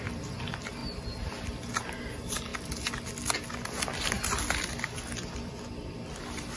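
Scattered light taps, scuffs and rustles of hands-on work, over a low rumble.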